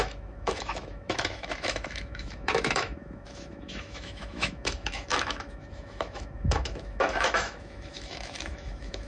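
Paper and plastic packaging crinkling and rustling in the hands as it is opened and handled, with scattered sharp clicks and taps.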